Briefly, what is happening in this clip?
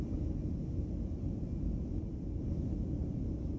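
Steady low rumble of a Boeing 737-500's CFM56-3 turbofan engines and airflow, heard inside the cabin over the wing during the climb after takeoff.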